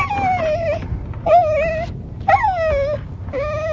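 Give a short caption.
Dog-like whimpering from a costumed werewolf character: a string of about six short whines, each falling and wavering in pitch, as of a sick, miserable dog.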